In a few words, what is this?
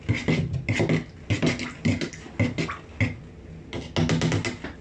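stirring glaze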